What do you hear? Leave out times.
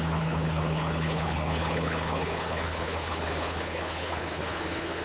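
Caterpillar 140K motor grader's six-cylinder diesel engine running under load as the grader blades soil, a steady low hum.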